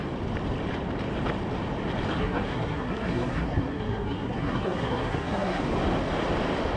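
Surf washing over a shallow reef, with wind buffeting the microphone: a steady, dense rush of water noise.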